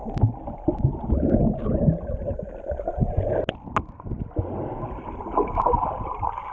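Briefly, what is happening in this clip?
Muffled underwater sound picked up by a submerged camera: water gurgling and sloshing around it, with voices from above the surface coming through muffled and unclear.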